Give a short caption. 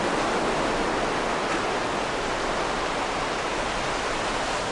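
Sea surf breaking and washing up a sandy beach.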